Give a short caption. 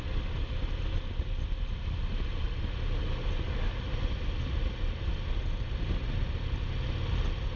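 2008 Yamaha Roadliner (XV1900) air-cooled V-twin running steadily at highway cruising speed, a constant low engine rumble mixed with wind and road noise.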